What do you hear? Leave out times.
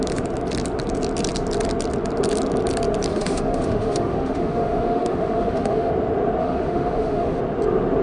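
Steady running noise of a Shinbundang Line metro train heard from inside the carriage in the tunnel: a loud, even rumble with a droning hum.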